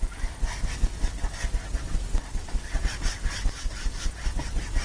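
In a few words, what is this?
paintbrush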